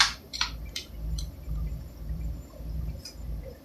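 Computer keyboard keystrokes: four sharp clicks in the first second and a half, then one faint one near the end, as a reboot command is typed. Under them runs a low hum that swells and fades in a slow, even rhythm.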